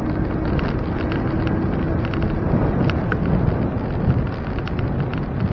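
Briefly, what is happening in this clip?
Wind buffeting the microphone of a bicycle-mounted camera while riding, with a steady rumble of tyres on pavement and scattered small rattles and clicks.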